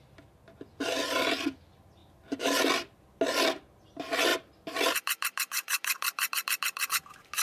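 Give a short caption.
A rasp cutting the surface of a cow horn held in a vise, with rasping strokes. There are a handful of separate slow strokes first.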